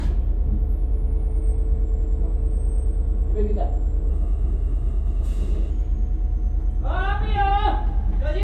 富岡機廠, Yangmei District, Taoyuan City - The train starts
The train starts, Train Factory
Zoom H6 MS +Rode NT4 ( Railway Factory 20140806-14)
Yangmei District, Taoyuan City, Taiwan, August 2014